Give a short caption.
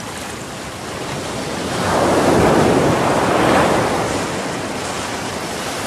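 Sea waves washing onto a beach.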